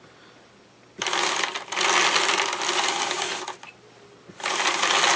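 Hand-cranked drum carder turning, its toothed carding drums and crank gearing whirring as wool is carded into a bottom layer on the big drum. It is turned in two runs: one starting about a second in and lasting about two and a half seconds, then, after a short pause, a second run near the end.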